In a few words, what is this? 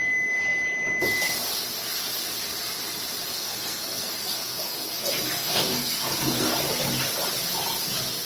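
faucet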